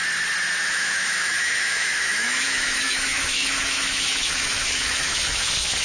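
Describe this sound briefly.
Snowmobile riding at speed, heard from the rider's seat.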